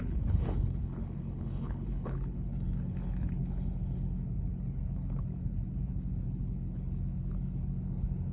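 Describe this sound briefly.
Diesel engine idling steadily.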